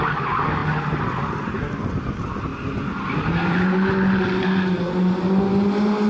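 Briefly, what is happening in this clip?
Suzuki Swift rally hatchback's engine revving hard, its pitch climbing and falling again and again as it accelerates and brakes between tight turns. Tyres squeal in several of the corners.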